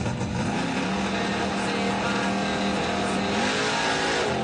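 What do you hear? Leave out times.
Supercharged Chevy Nova drag car running hard, its engine note holding a steady pitch.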